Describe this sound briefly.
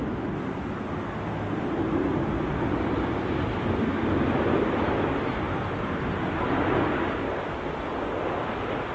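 Jet airliner arriving to land, its engine noise swelling to its loudest in the latter half as it passes the spotting point.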